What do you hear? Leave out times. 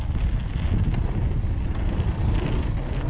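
Mountain bike ridden fast over dirt trail, heard from a camera on the rider: wind buffets the microphone over the steady rumble of the tyres and the rattle of the bike.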